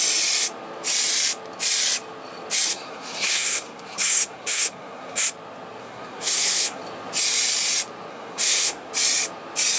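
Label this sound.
spray can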